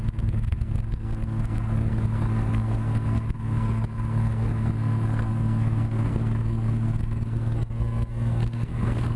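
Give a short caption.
Motorcycle engine running at a steady cruising speed, a constant low drone, with wind rushing over the microphone.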